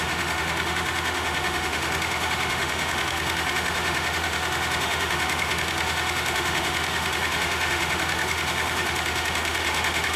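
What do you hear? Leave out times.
Tractor diesel engines running steadily at a constant speed, one of them driving a vertical feed mixer wagon through its power take-off shaft.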